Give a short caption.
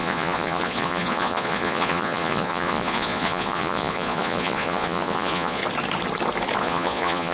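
Red-braised pork belly in a wok of thick soy-based braising sauce, bubbling steadily with a dense patter of small pops.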